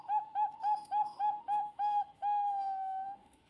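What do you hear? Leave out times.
Bangkok-type zebra dove (perkutut) singing.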